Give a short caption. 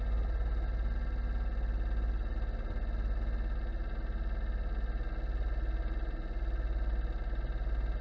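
Go-kart engine idling steadily while the kart stands still.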